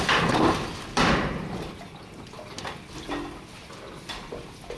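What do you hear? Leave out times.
Corrugated metal roofing sheet being slid across and laid down on a metal roof.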